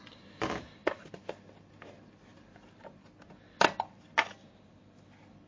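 Handling noise from a plastic wireless door chime unit: a few sharp clicks and knocks in the first second and a half, then two louder clicks about four seconds in.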